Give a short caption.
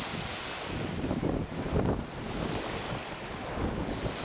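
Strong wind buffeting the camcorder microphone in uneven gusts, over the wash of waves on a shore.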